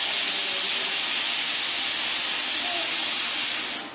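A loud, steady, high-pitched hiss that cuts off suddenly about four seconds in.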